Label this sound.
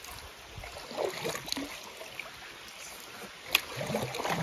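canoe paddle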